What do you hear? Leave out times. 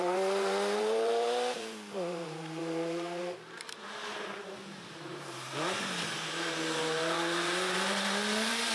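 Citroën Saxo race car's engine revving hard through a cone slalom. Its pitch climbs and drops again and again as the driver accelerates and lifts between the gates.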